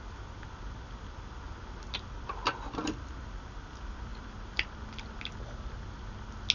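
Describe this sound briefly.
A table knife scraping and clicking against a small plastic tub of herb butter and the wooden board as the butter is scooped out, heard as a few scattered sharp clicks over a low steady background hum.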